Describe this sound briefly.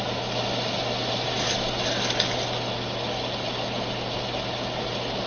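Steady low hum over a soft hiss.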